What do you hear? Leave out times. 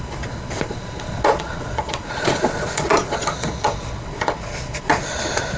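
Irregular clicks and light knocks as a SATA cable and its plastic connector are handled and pushed into a port inside a metal PC case, the clicks coming unevenly, a few at a time.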